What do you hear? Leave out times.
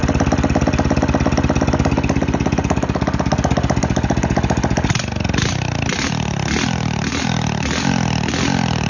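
Small air-cooled single-cylinder engine, fitted with an aftermarket carburetor, running with its throttle worked by hand.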